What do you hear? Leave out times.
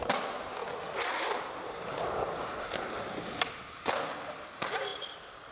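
Skateboard wheels rolling over pavement and concrete, broken by a series of sharp cracks and clacks from boards being popped, landing and clattering down.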